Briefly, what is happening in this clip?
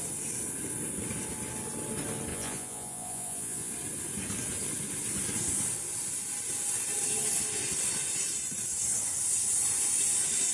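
Passenger coaches rolling past at close range: the steady rumble of wheels on rails, with a high hiss over it.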